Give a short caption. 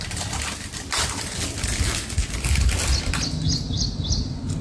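Glass bangles clinking and jingling against one another as a stack is handled, in scattered light clicks over a low rumble of handling noise.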